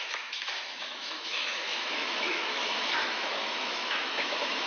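Audience applause: separate claps at first, merging into a steady wash of clapping.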